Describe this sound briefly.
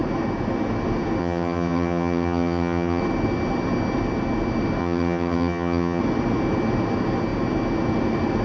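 F-16 fighter in steady flight heard from inside the cockpit: the jet engine and rushing air make a constant, even noise, with a thin high whine held steady over it.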